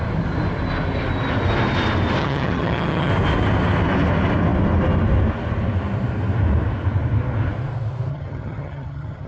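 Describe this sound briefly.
Business jet with twin rear-mounted engines climbing out after takeoff and passing overhead.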